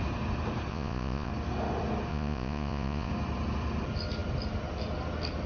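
Fire engines running their pumps steadily under the hiss of water spraying from hoses, with a few light high clicks near the end.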